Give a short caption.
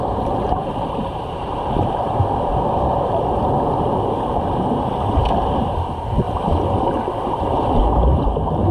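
Muffled underwater rushing and churning of water against a camera housing as snorkelers swim, with a steady hum throughout.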